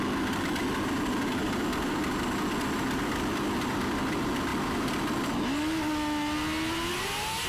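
Turbocharged Suzuki GSX-R1000 drag bike running flat out on a pass down the drag strip, heard from onboard. About five seconds in, the sound gives way to a single clear engine tone that climbs slowly.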